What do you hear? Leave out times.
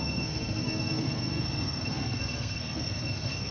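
Steady high-pitched insect drone, one unbroken tone, over a constant low rumble.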